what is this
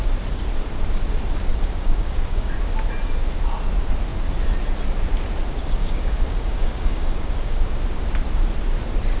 Soundscapes > Nature
AMBForst Tui and redpoll calling in the bush and wind, Oreti Beach, New Zealand
Recorded 18:01 01/01/26 A somewhat windy day by the Kilmock bush track. Throughout the recording is mainly a tui, redpoll calling, also a bellbird and what I think is a dunnock. A bit of light wind in the trees as well. Zoom H5 recorder, track length cut otherwise unedited.
Daytime, Field-Recording, New, Oreti, Redpoll, Trees, Tui, Windy